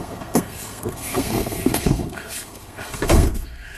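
Someone climbing the entry steps into a motorhome: a few sharp knocks and footfalls, then one loud, deep thump about three seconds in.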